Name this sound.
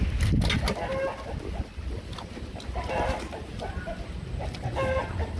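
chicken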